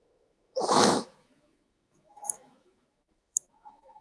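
A man sneezes once, loudly and briefly, about a second in. A faint short sound follows, then a sharp click near the end.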